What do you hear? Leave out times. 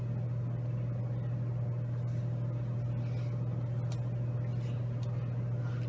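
Steady low electrical or ventilation hum of room background noise, with a fainter steady higher tone above it and scattered faint clicks and rustles.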